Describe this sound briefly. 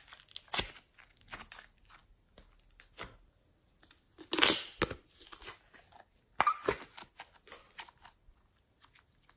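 Glossy slime worked by hand, squeezed, stretched and pressed, giving irregular sticky clicks, pops and tearing sounds in clusters.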